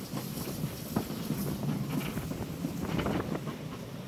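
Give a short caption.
Steam-hauled vintage train heard from an open wagon: the wheels clicking and clattering over the rail joints under a steady rolling rumble, with steam hissing.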